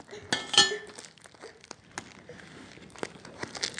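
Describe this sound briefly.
Scissors cutting through a parcel's plastic wrapping and packing tape, the plastic crinkling and tearing in irregular bursts.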